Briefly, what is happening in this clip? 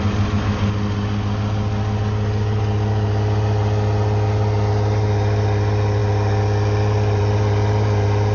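Supercharged Mazda MX-6 engine running steadily at a constant speed, heard close up at its front-mount cold air intake.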